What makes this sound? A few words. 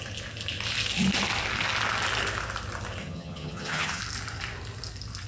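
dripping paint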